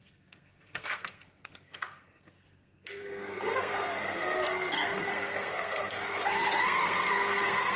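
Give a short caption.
A few knocks and clatter around the stand mixer's bowl.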